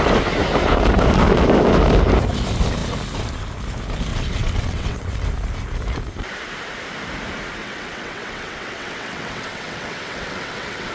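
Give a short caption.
Storm wind gusting, with the wind rumbling on the microphone and waves washing on a rocky sea-loch shore.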